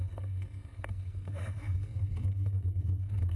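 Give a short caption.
Heavy, steady low rumble of a bicycle riding over wet city streets, picked up through the seat post by a GoPro in its housing.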